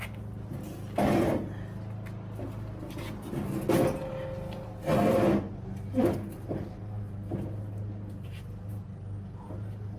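A heavy bullbar being manhandled against a ute's front: a few knocks and scrapes of metal, the sharpest about three and a half seconds in with a short ring after it, over a steady low hum.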